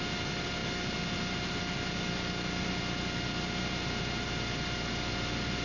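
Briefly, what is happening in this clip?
Steady hiss with a low hum and a few faint, steady high tones: the open audio line of a live television feed carrying no commentary.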